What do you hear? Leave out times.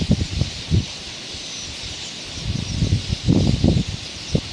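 Massed, steady high-pitched chirping of a huge flock of small birds swarming to drink at a puddle. Several low rushes of wingbeats cut in as the swarm lifts and settles.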